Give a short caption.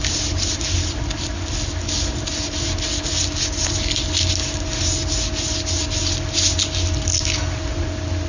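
Light clicks and rubbing as a knife handle is turned in the hand.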